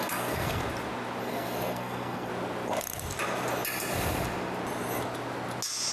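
Ratchet wrench clicking in several short runs as a bolt on a steel light-bar mounting bracket is turned, over a steady low hum.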